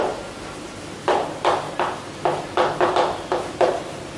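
Chalk writing on a blackboard: about ten short, sharp taps and scrapes at an uneven pace as letters are written.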